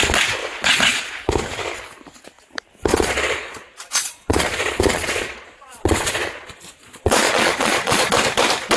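Gunshots fired in quick strings with short pauses between, then a faster, unbroken string of shots in the last couple of seconds.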